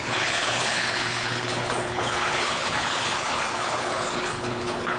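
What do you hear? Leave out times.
Motorized sectional overhead garage door closing: the opener running steadily with a low hum as the door rolls down its tracks.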